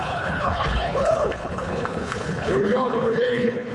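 A giant tractor tire lands on the floor with a single low thud about a second in, during a tire flip. Overlapping voices of onlookers carry on throughout.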